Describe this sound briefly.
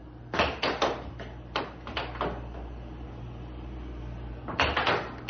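Air hockey in play: the plastic puck clacks off the mallets and the table's rails in quick volleys over the air table's steady low blower hum.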